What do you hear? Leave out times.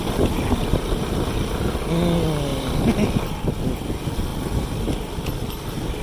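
Motor scooter riding along a gravel road: a steady low rumble of the engine and tyres on loose stones, mixed with wind noise on the microphone.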